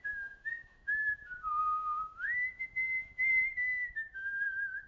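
A man whistling a slow tune through pursed lips, holding each note and sliding between them, with a dip to a lower note about two seconds in.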